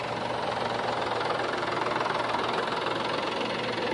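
Tractor's diesel engine running steadily close by as it pulls a fully loaded 16-foot trolley of maize.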